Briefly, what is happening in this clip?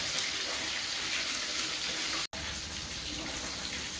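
A steady hiss with faint clicks and scrapes, broken by several abrupt cuts.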